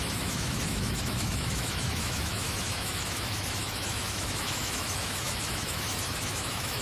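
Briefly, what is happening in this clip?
Steady hiss-like noise, like rain or a noisy recording.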